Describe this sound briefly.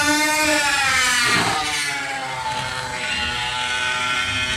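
Gas two-stroke engine of a 1/5-scale HPI Baja buggy revving up and down as the throttle is worked while it drives and jumps.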